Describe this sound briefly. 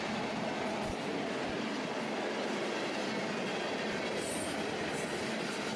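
Freight cars of a mixed freight train rolling past close by: a steady rumble and clatter of steel wheels on the rails, with a few brief, faint high squeals from the wheels.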